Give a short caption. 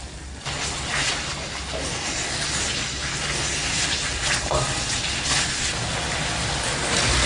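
Chilli paste sizzling as it fries in a steel wok and is stirred with a spatula.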